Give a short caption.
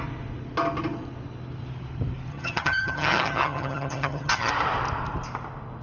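Metal clanks and ringing clangs as a semi-trailer's rear swing-door lock handle and rods are worked and the door is swung open. Under them runs the steady hum of the truck's idling engine.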